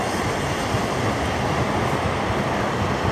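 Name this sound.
vehicle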